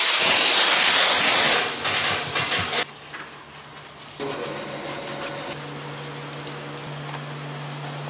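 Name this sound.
steam cleaner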